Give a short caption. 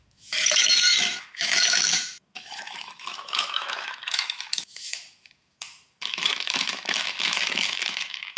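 Plastic drink pouches rustling and crinkling as a hand rummages through them in a drawer and pulls some out.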